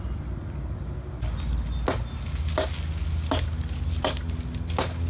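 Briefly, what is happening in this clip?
Hatchet chopping into a fallen log.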